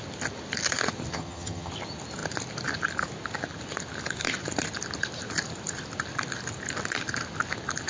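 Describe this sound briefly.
A dog chewing and crunching a raw beef brisket bone: irregular bites and sharp cracks of bone.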